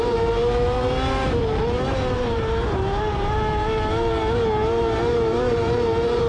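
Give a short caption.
Micro sprint car engine, a 600cc four-cylinder motorcycle engine, running at high revs under racing load. The pitch wobbles up and down.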